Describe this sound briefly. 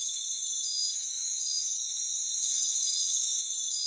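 Night-time chorus of rainforest crickets and other insects: a dense, high-pitched trilling with one steadily pulsing call through it, and a campfire popping now and then.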